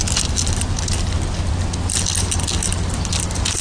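Light metallic clicks and jingles in scattered clusters from a hard lure's treble hooks being handled while they are worked free from a small pike's jaw.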